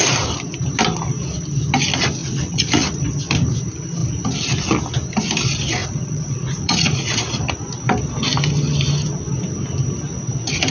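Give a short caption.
Thick mung bean soup stirred with a ladle in a stainless steel pot: the ladle scrapes and knocks against the pot through the thick liquid.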